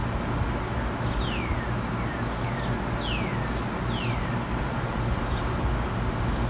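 A bird calling with a series of short, falling whistles, the clearest three coming in the middle. Under it is a steady low rumble.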